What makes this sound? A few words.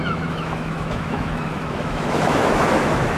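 waves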